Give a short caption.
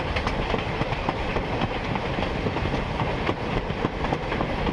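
Railroad car's wheels rolling steadily along the track: a continuous loud rumble with a fine rattle running through it.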